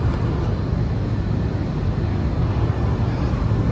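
Steady low rumble of outdoor background noise, even throughout, with no distinct events.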